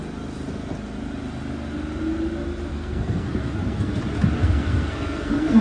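Osaka Monorail 1000 series car with field chopper control, heard running on the guideway: a steady low rumble that grows louder, with a short whine rising in pitch about one and a half seconds in.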